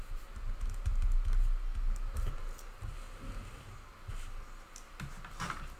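Soft irregular knocks and rustling as a sheet of paper is shifted across a desk and a pen is put down, with a few sharp clicks later on.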